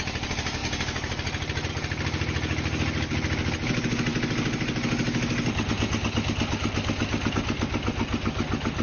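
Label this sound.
band sawmill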